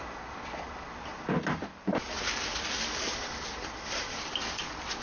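Two knocks and a sharp click, then the rustling rub of a paper towel wiping the freshly cut thread of a lathe-turned stud, with small ticks as it catches on the thread.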